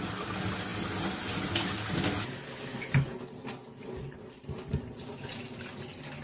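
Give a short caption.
Tap water running into a sink while sweet potato stems are rinsed by hand.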